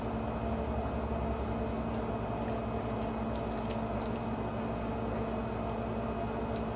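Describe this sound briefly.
Steady low hum of room tone, made of a few fixed low tones over a faint hiss.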